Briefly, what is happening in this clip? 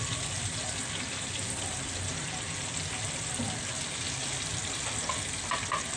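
Flour-coated chicken fillet deep-frying in oil in a steel kadhai.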